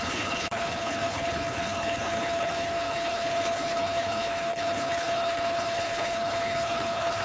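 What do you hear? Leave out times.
Twin turbine engines and rotor of a UH-1Y Venom helicopter heard inside its open-door cabin: a loud, steady high turbine whine over a low rotor drone.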